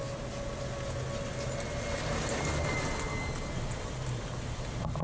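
Golf cart driving along a paved road: a steady motor hum with tyre and wind rush, and a few short knocks near the end.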